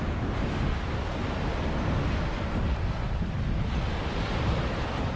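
Heavy surf rushing and breaking on the shore, swelling at the start and again about four seconds in, with wind buffeting the microphone.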